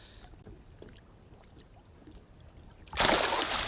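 A released muskellunge kicks off from the side of the boat with one loud splash about three seconds in, lasting about a second and throwing water over the angler. Before it, only a quiet low rumble.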